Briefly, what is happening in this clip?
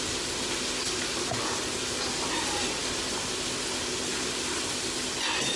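A frying pan of lardons, onion and mushrooms sizzling steadily.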